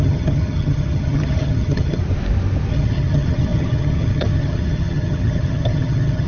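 Sharp clicks of a computer mouse, one about halfway through and a louder one near the end, over a steady low background rumble. A faint steady high whine sets in a few seconds in.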